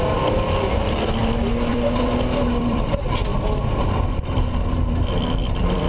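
Toyota pickup rally truck heard from inside its cab at speed on a dirt stage: the engine runs hard, its pitch shifting as the revs change, over a steady heavy rumble of tyres and road noise.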